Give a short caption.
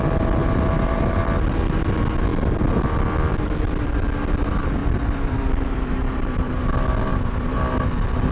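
CFMoto NK250's single-cylinder engine pulling on the road, its note rising slowly and dropping back a few times as at upshifts.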